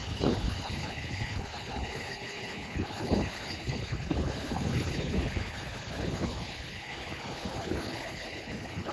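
E231-1000 series electric train running past at reduced speed. Its wheels give the resonant hum of rails freshly ground by a Speno rail grinder, with steady high tones over the rumble and irregular knocks from the wheels. The sound drops away near the end as the last car passes.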